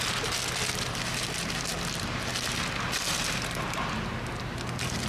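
Irregular crackling rustle of plastic packaging being handled, over a steady low hum.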